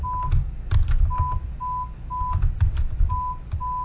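Short 1000 Hz pure-tone beeps from an audiometer simulator presenting its pulsed stimulus, in sets of three about half a second apart. Sharp mouse clicks fall between the sets as the masker level is stepped up.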